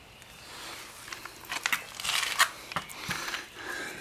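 Rustling and crackling handling noise from moving around close to the microphone in grass and dry leaves, with a few sharp clicks, louder in the second half.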